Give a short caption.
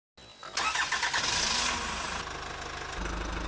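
An engine starting.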